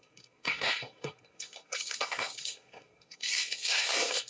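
A cardboard hockey card box being opened and its sealed card pack torn open: crinkling and tearing in three short bursts with pauses between.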